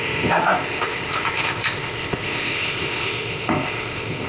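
Chicken and ground spices sizzling in hot oil in a frying pan while a spoon stirs and clicks against the pan, with a quick run of taps about one and a half seconds in and a sharper one near the end. A steady low hum runs underneath.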